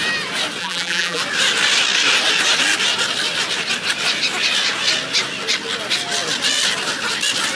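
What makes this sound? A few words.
gull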